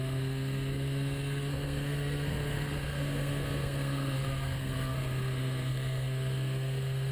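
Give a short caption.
Motorcycle engine running at a steady cruise, its note drifting gently up and down with the throttle through the bends, over a steady rush of wind and road noise.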